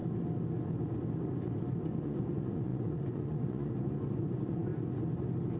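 Steady cabin noise of a passenger plane in flight: engine and airflow drone, loud and even, strongest in the low range.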